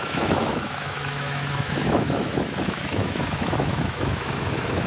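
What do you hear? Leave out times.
Small light helicopter hovering and flying low, its engine and rotor running loudly and steadily.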